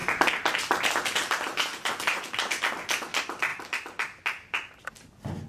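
A small audience applauding: the clapping starts suddenly, holds for about four seconds, then thins out to a few last claps. A short soft thump comes near the end.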